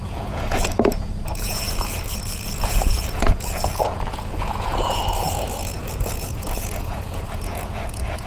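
Two sharp knocks about two and a half seconds apart, the second louder, over light rustling as a spinning rod and reel is handled.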